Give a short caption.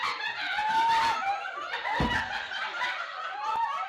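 Several women laughing and giggling together.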